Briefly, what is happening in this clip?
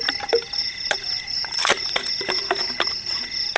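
Irregular sharp knocks and cracks of sticks being chopped and broken for a campfire, over a steady high chirring chorus of night insects.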